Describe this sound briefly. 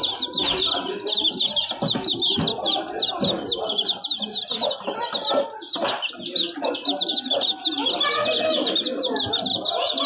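A brood of chicks peeping nonstop, many short high peeps overlapping, each one falling in pitch.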